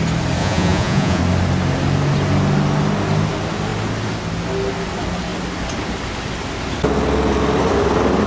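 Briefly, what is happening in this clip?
Street traffic: car and truck engines idling and pulling away, their pitch rising and falling.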